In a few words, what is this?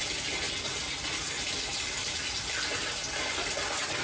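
liquid pouring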